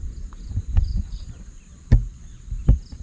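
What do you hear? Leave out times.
Irregular knocks, bumps and scrapes of a man climbing a tree trunk, gripping the bark, over a steady high hum of insects such as crickets.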